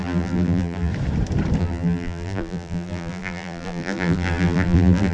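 Mountain bike rolling down a dirt forest trail: a steady rumble of knobbly tyres on soil, with many quick rattles and clicks from the bike and loose ground.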